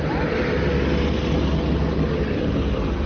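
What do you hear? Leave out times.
A passing vehicle.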